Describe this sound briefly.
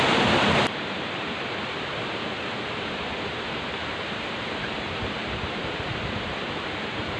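Steady rushing hiss of a rocky river.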